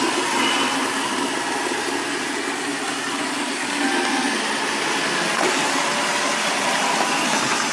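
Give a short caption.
Three iRobot Roomba robot vacuums running together on carpet: a steady whir of their motors and brushes that starts abruptly as the last one is switched on.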